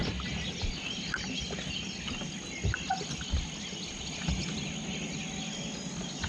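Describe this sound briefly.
Birds calling over a steady high hiss, with scattered sharp clicks and knocks.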